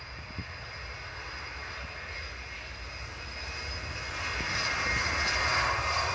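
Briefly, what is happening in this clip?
BAe 146-200 jet's four Lycoming ALF502 turbofan engines at takeoff power as the airliner rolls past and climbs away.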